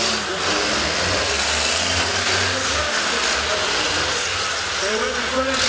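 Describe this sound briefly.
Several school bus engines running and revving, their pitch rising and falling as the buses drive about on the derby track.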